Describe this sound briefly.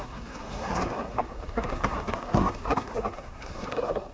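Mountain bike descending a leaf-covered dirt trail: knobby tyres rolling and crunching over dry leaves and dirt, with the bike rattling over bumps, in uneven surges of noise.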